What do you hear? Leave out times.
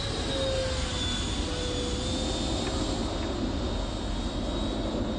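The 64 mm electric ducted fan of a Banana Hobby F-16 model jet whining in flight.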